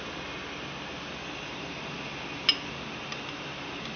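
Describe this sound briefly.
Metal ladle clinking against an aluminium stockpot as soup, thickened with cornstarch, is stirred: scattered single clinks.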